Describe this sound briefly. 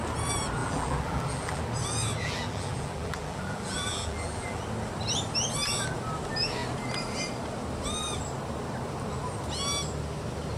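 Young Australian magpie calling.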